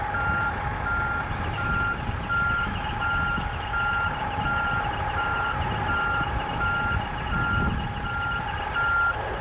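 Backup alarm on a large forklift beeping about twice a second, over the steady running of its diesel engine.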